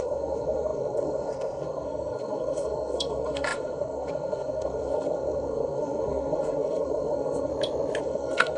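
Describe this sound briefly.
Hands handling a small gimbal camera, its accessories and packaging.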